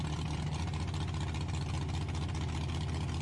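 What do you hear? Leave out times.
Demolition derby stock truck's engine idling steadily, heard loud and close from inside the stripped-out cab.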